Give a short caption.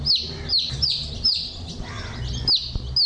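Domestic chicks peeping: short, high, falling peeps in quick runs.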